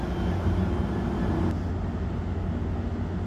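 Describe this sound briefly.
Amtrak Pacific Surfliner passenger train passing, its F59PHI diesel locomotive pushing at the rear with a steady engine drone over the rumble of the bi-level cars.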